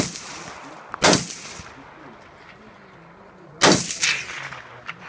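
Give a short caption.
Four semi-automatic rifle shots fired at uneven intervals during an IPSC Standard-division stage. Each shot trails off in a short echo.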